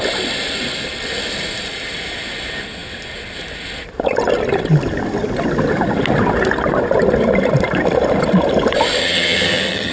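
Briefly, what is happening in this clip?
Scuba diver breathing through a regulator underwater.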